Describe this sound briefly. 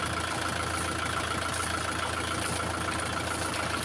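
Kubota M6040 tractor's diesel engine running steadily at idle.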